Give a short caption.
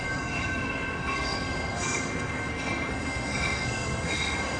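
Metra push-pull commuter train arriving at a station cab car first, its rumble building as it draws in.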